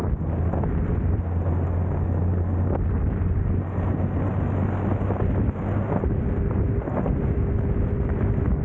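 BMW K1600 GTL motorcycle's inline-six engine running steadily while under way, with wind rushing over the microphone.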